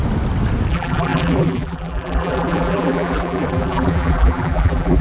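Sea waves breaking and washing up a stony beach at high tide, with one surge about one and a half seconds in and a longer wash from about two to four seconds. Strong wind buffets the microphone throughout.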